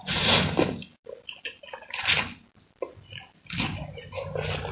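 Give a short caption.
Wet slurping and chewing of a mouthful of fried instant noodles eaten close to the microphone, in irregular bursts.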